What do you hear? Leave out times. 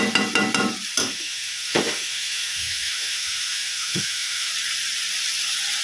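Mutton liver masala sizzling in a pan, a steady frying hiss.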